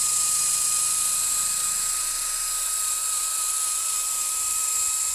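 DeWalt cordless drill running at a steady speed, spinning a 3-inch foam polishing pad against a plastic headlight lens to polish out the haze: a constant high-pitched motor whine over a steady hiss.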